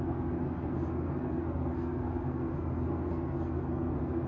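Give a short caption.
Cabin noise inside a Boeing 737-800 in its climb: the CFM56-7B engines and the air rushing past the fuselage make a steady, unchanging drone with a low hum.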